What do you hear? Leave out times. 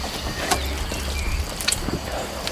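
Hands rubbing and squeezing spice paste into the skin of a raw whole chicken on a wooden board: irregular wet slaps, squelches and sharp little clicks.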